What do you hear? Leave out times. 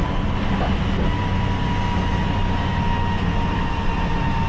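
Seibu 6000 series electric train's Mitsubishi SiC VVVF inverter and traction motors whining, the whine falling steadily in pitch as the train slows, over the rumble of wheels on rail with occasional rail-joint clicks.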